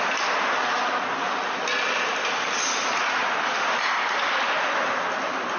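Ice hockey rink ambience during play: a steady, loud noisy wash of the arena, with brief sharper sounds about two and three seconds in, such as skates or sticks on the ice.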